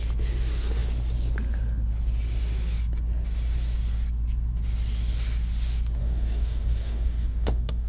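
Fingernails rubbing and scratching over a plastic shampoo bottle in long, soft strokes, then a quick run of sharp fingernail taps near the end.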